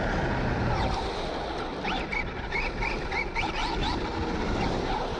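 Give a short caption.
Onboard sound of a Traxxas Rustler 4x4 RC truck on a 3S LiPo with a Castle SW4 brushless system.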